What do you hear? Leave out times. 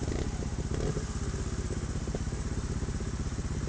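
Trials motorcycle engine idling steadily.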